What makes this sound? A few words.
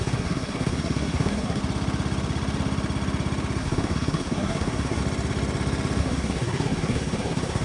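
lawn mower engine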